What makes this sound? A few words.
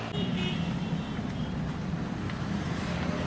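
traffic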